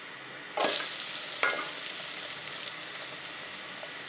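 Chopped onions tipped into hot oil in an electric rice cooker's pot. The oil sizzles up suddenly and loudly about half a second in, surges again a moment later, then settles into a steady frying sizzle.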